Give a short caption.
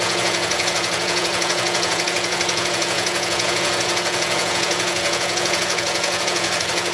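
Metal lathe running with a carbide insert tool taking a facing cut across a spinning 4140 steel bar: a steady machine hum with a constant tone and a hiss of cutting.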